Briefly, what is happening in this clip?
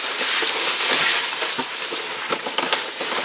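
Spruce boughs being handled and spread on the ground: a dense, continuous rustling and crackling of needles and twigs, full of small snaps.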